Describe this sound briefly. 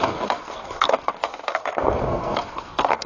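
Skateboard wheels rolling on a smooth concrete bowl, a steady rolling noise that swells and fades in waves as the rider carves up and down the walls. Many sharp clacks of the board and trucks cut through it.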